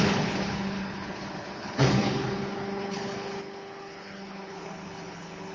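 Fly ash brick making machine at work: two thuds, one at the start and one about one and a half seconds in, and a lighter knock a second later, over the steady hum of its motor.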